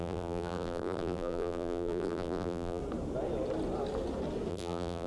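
Indistinct background chatter of a busy indoor market, with a couple of sharp clicks from small objects being handled in a pile of junk.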